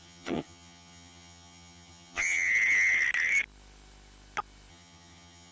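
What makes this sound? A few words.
whistle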